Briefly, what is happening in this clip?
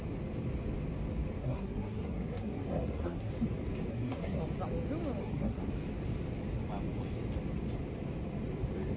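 Steady low rumble of an airliner heard from inside the cabin as it taxis after landing, with faint talking among passengers.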